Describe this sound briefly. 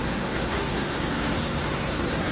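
Pressure washer engine running steadily while a four-tip water broom sprays high-pressure water onto concrete. It is a constant hiss of spray over the engine's even hum.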